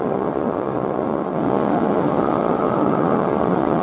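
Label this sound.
train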